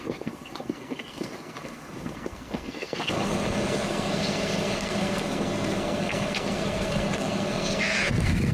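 Field sound of a vulture scrum at a carcass: faint scattered ticks at first, then a steady hiss of open-air ambience, and near the end a louder run of low knocks, rustles and scuffles as the vultures jostle and tear at the buffalo carcass.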